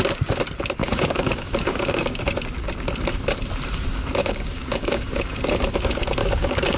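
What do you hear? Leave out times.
Electric mountain bike ridden over rough, wet trail: tyres on the dirt and a continuous quick clatter of chain and frame rattling.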